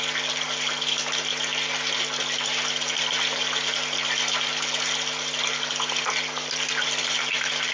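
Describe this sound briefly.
Red fox eating meat close to the microphone: small wet smacks, clicks and licks over a steady hiss and a low, steady hum.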